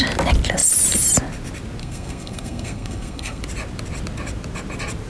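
Caran d'Ache Luminance coloured pencil writing on sketchbook paper: one brief, louder scratchy stroke about half a second in, then faint light strokes. A short hummed voice sound comes right at the start.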